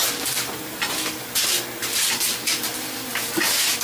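Footsteps and shuffling on a concrete floor as a person gets up, moves and crouches again: about ten short, irregular scuffs and taps.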